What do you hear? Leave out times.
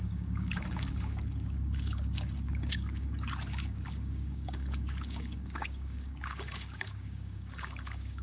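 Kayak paddling on calm water: irregular splashes and drips as the paddle blade dips and water runs off it, over a steady low rumble.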